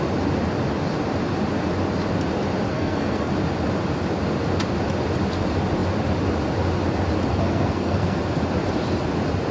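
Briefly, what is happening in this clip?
Airbus A319 cabin noise on approach with flaps extended: a steady rush of engines and airflow.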